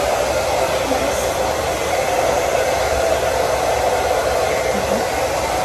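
Handheld hair dryer running steadily, blowing air through a child's hair: an even rushing noise with a hum in it.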